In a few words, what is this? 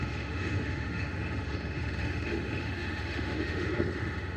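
locomotive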